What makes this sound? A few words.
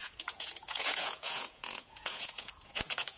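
packing tape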